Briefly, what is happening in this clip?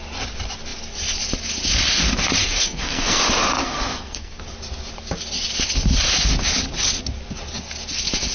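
Hands crumbling pressed blocks of gritty baking soda and squeezing and rubbing the loose powder.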